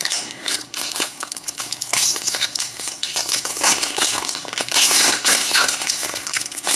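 Foil wrapper of a Pokémon booster pack crinkling and tearing as it is pulled open by hand: a run of irregular crackles, loudest about three and a half to five and a half seconds in.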